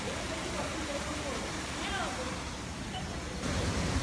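Steady rushing hiss of water in an indoor spa pool, with faint distant voices. The noise changes character abruptly near the end.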